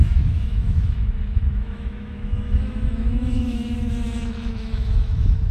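Fata Morgana 570 X-class FPV quadcopter's motors and propellers whining in flight, the pitch climbing about three seconds in and easing back down as the throttle changes. A strong low rumble runs underneath.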